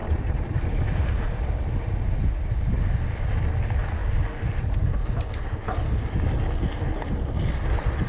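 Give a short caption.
Wind rumbling steadily on a helmet- or bike-mounted GoPro's microphone during a mountain bike ride, mixed with the rush of tyres and bike on the trail and a few brief knocks.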